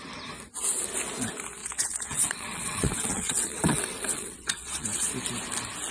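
Handling sounds at an open beehive: wooden hive frames and a cardboard sheet knocking and scraping as they are laid over the top bars, with about half a dozen sharp clicks and taps between one and a half and four and a half seconds in.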